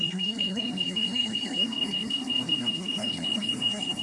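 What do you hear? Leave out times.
Bell 206 JetRanger III's Allison 250 turbine lighting off and spooling up during engine start, heard from inside the cockpit: several whines climb steadily in pitch as the engine and rotor gain speed.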